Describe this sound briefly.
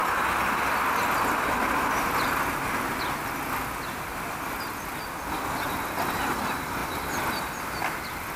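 Outdoor evening ambience.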